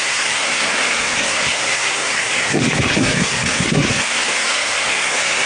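Steady outdoor hiss with a short spell of low, irregular rumbling thumps about two and a half to four seconds in.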